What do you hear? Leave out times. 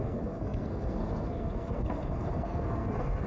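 Wind rumbling on the microphone and tyre noise from an e-bike riding steadily along a smooth, newly built cycle path.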